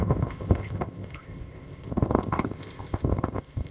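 Wind buffeting the phone's microphone, a steady low rumble.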